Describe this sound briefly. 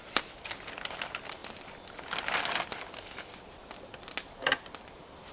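Gear being handled while packing up: scattered light clicks and crackles.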